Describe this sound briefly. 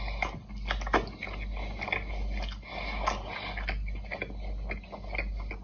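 Close-up chewing and biting into a roast chicken pie, its flaky pastry crunching between steady chews.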